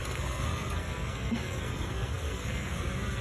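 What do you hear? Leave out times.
Steady low rumble and hiss of background noise.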